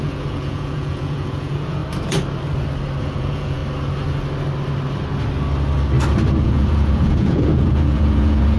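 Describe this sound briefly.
Dover hydraulic elevator making a trip between floors.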